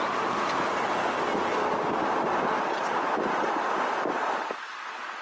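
Steady rushing noise of vehicles in motion, with several sharp knocks from about two seconds in. The rushing falls off about four and a half seconds in.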